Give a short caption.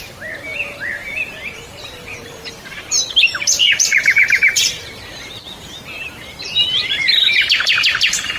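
Songbirds singing.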